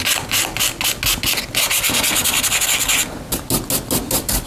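Sanding block rubbing over the edges of dry raised gesso in quick back-and-forth strokes, several a second. There is a short pause about three seconds in, then the strokes resume.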